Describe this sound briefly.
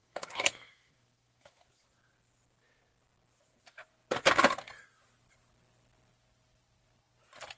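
Plastic VHS cassettes and cases handled on a wooden shelf: a handful of separate clacks and short scraping rustles as one tape is slid back into the row and the next is pulled out and turned over. A faint steady hum sits underneath.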